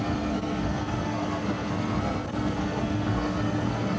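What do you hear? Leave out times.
Steady running noise of a train travelling at speed, heard from inside at the front, with a constant hum under a wide rushing noise.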